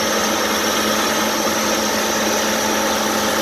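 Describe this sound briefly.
Diesel engine of a tracked excavator running steadily at a constant speed while it lowers a load.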